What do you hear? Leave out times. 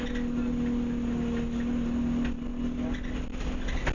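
Bus cabin noise on the move: the engine and drivetrain give a constant low rumble with a steady hum that shifts pitch a few times as the bus changes speed.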